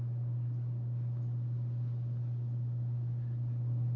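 A steady low hum over faint background noise, unchanging throughout.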